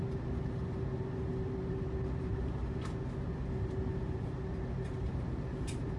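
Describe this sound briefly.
Airbus A330-300's Rolls-Royce Trent 700 engines heard from inside the cabin: a steady drone with an even hum. A few faint clicks come through here and there.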